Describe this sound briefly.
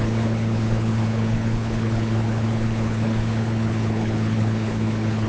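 Outboard jet motor of a flat-bottom river boat running at a steady cruise, a constant low drone with water rushing past the hull and wind.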